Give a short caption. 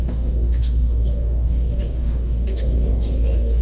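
Sparrows chirping off and on, many short high chirps in quick runs, over a steady low rumble that is louder than the birds.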